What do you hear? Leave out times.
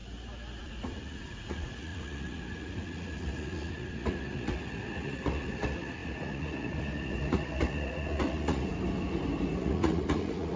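Hankyu 9000 series electric commuter train pulling out of the station.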